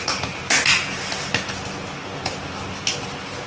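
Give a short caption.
Wet hands patting soft, hot gram-flour dough flat on a steel plate.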